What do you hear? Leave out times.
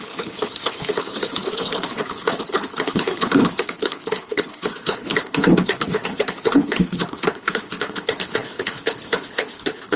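Several lambs sucking milk from the rubber teats of a bucket feeder: a fast, continuous run of wet sucking and smacking clicks.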